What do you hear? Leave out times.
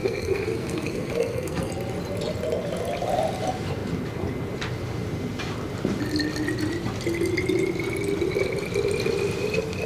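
Water poured from a small glass into empty glass bottles, the note of the filling bottle rising steadily as it fills. Two long pours, each a rising gurgle.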